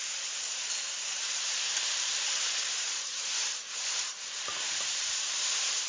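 Pad Thai sauce sizzling in a hot wok with rice noodles, a steady hiss, while a wooden spatula stirs and tosses the noodles through it in the second half.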